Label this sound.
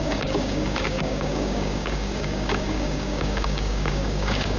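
clicks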